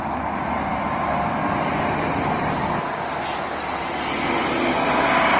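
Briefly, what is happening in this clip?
A heavy truck passing on a road.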